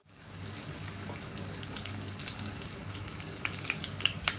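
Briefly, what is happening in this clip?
Hot oil sizzling and crackling in a frying pan as breaded mashed-potato patties shallow-fry.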